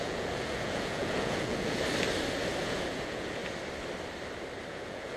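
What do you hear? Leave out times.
Sea surf breaking and washing over shore rocks.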